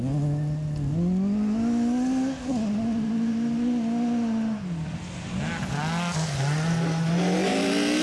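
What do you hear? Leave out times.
Ford Sierra RS500 Cosworth rally car's turbocharged 2.0-litre four-cylinder engine revving hard, its pitch climbing and dropping again and again through gear changes and lifts.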